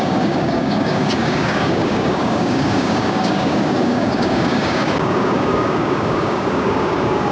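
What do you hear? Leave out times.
Tram passing close by, its wheels rolling on the rails in a steady rumble, with a faint thin squeal from the wheels now and then.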